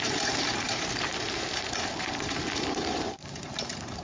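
Wheels of a dog-drawn sulky rolling over a gravel-and-dirt trail: a steady crunching rustle with scattered sharp ticks. About three and a half seconds in it drops suddenly to a quieter, smoother rolling noise on pavement.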